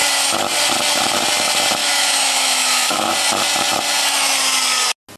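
A 125 mm, 950 W electric angle grinder runs freely, a steady motor whine that sags slightly in pitch, with irregular crackling. Blue arcing flashes through the motor vents, the sign of a faulty motor. It cuts off suddenly near the end.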